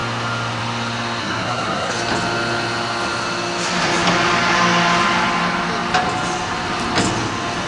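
2500-ton hydraulic open-die forging press running with a steady hum, a hissing swell about halfway through, and a few sharp knocks.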